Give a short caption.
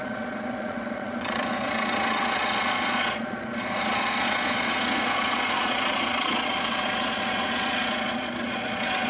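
A turning tool cutting a spinning spalted beech spindle on a Record Power wood lathe: a steady hiss of shavings over the lathe's motor hum.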